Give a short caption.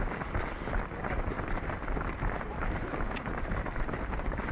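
Footsteps of a pack of runners on a park path, heard close on a headcam microphone with wind rumbling on it and some voices mixed in.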